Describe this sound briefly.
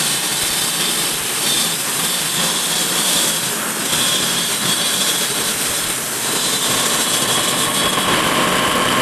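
Walk-behind concrete saw, a small gasoline engine belt-driving a water-cooled blade, running steadily as the blade cuts a joint into a concrete slab.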